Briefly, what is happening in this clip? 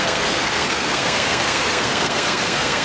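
Television static.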